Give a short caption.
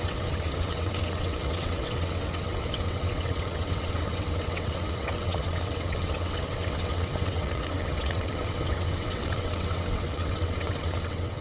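Tea kettle heating water toward the boil.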